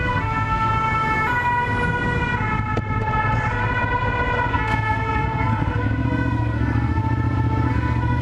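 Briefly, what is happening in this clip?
Two-tone emergency-vehicle siren sounding, switching back and forth between two pitches over and over, over the steady low running of a Ducati Monster 796's L-twin engine.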